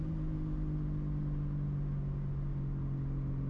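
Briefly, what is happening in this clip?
Straight-piped MKIV Toyota Supra's 2JZ inline-six with a big turbo, heard from inside the cabin while driving.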